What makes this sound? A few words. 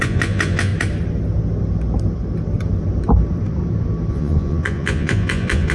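hand tool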